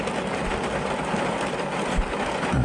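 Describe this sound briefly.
Rain falling on a car's roof and windscreen, heard from inside the cabin as a steady hiss.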